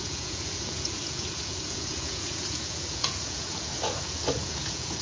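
Onion-tomato masala sizzling steadily as it fries in an aluminium pot, with a few short knocks of the metal ladle in the second half.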